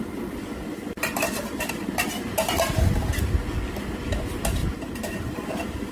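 Metal spoon clinking and scraping against an open tin can as canned fruit cocktail is spooned out into a bowl. A series of sharp clinks, most of them in the first half.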